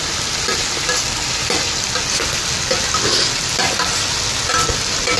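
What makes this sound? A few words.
frying pan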